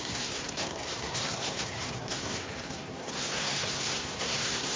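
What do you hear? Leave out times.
Clear plastic bag crinkling and rustling in the hands as a spinning reel is worked out of it, a steady stream of fine crackles.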